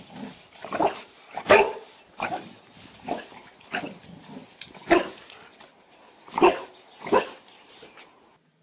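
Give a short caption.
Boxer dog barking at a broom: about ten short, single barks at uneven spacing.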